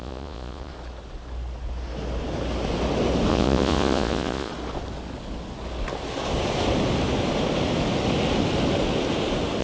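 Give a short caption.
Sea waves breaking and washing over a stony cobble beach.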